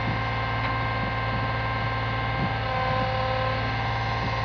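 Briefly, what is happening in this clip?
Lorry engine running steadily to power a truck-mounted hydraulic crane, a constant drone with several fixed pitches. A few short knocks and clunks sound now and then as the crane's brick grab handles packs of bricks.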